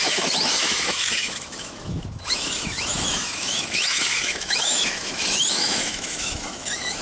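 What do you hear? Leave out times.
Brushless electric motor of an ARRMA Kraton 6S RC monster truck whining, its pitch rising and falling with the throttle in repeated surges.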